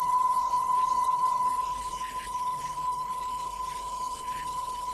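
Steady 1 kHz test tone from a signal generator, received and played out by a PNI HP55 CB radio during a SINAD receive-sensitivity check. The tone drops a little in level about two seconds in, over a faint hum and hiss.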